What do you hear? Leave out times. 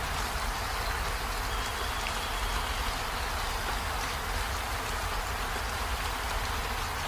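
Steady rain falling: an even hiss with scattered faint drop ticks and a low rumble underneath.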